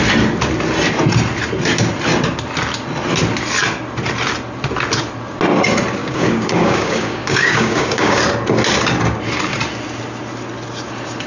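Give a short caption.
Flat metal spatulas scraping and tapping on a steel ice cream cold plate as the ice cream base is chopped, mixed and spread thin: many sharp clicks and scrapes.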